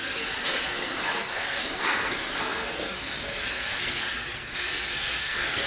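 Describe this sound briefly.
Steady hiss with soft, irregular rubbing strokes of a cloth rag wiping around a cylinder bore of a cast-iron diesel engine block.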